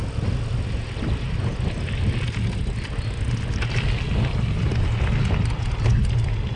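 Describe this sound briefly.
Mountain bike riding on a dirt trail: tyres rolling over dirt and grit with the bike rattling, under a steady low rumble of wind on the microphone.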